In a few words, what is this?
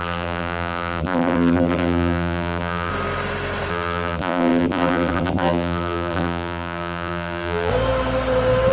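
skid steer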